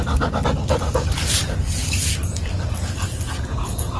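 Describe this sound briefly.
Alaskan husky panting rapidly close to the microphone.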